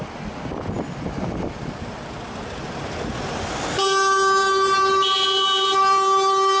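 Road traffic and wind rumble. About three and a half seconds in, a loud, steady horn blast starts suddenly and is held on one pitch to the end.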